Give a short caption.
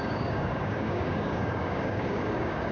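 Freight train of boxcars and double-stacked container wagons rolling steadily past, wheels clattering on the rail joints with brief high-pitched wheel squeals now and then. The level-crossing's Safetran bell rings throughout, the crossing being active while the train passes.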